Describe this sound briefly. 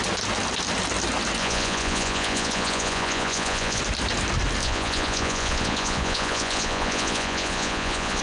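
Steady rain falling on wet pavement: a dense, even hiss with many separate drops ticking through it.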